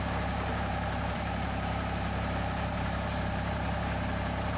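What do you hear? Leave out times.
Engine of a trailer-mounted Fence Dawg post driver running steadily at a constant speed, with a few isolated knocks.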